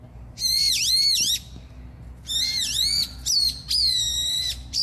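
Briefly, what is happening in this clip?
A songbird singing loud, short phrases of repeated high, arching whistled notes.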